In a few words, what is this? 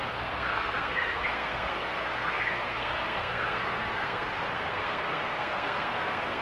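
forest ambience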